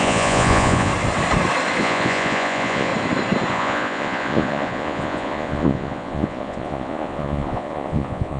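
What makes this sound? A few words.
train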